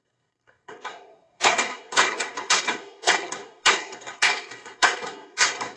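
Hammer beating on the steel tubing of a metal hay ring: a couple of lighter hits about a second in, then steady ringing clangs about two a second.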